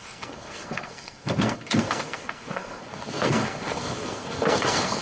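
Rear door of a Bison Overland truck camper being unlatched and opened, then a few sharp clicks and knocks as someone steps down its small ladder; the loudest knock comes about one and a half seconds in.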